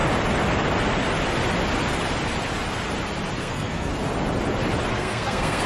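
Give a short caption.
Calm sea: waves breaking and washing in.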